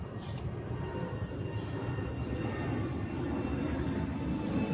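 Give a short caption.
An airplane flying over, its engine noise growing steadily louder.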